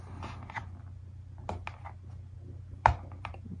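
Light clicks and taps of a phone and its USB-C charging cable being handled on a desk, with one sharper tap about three seconds in, over a faint low hum.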